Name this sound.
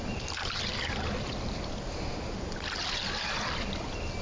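fishing lure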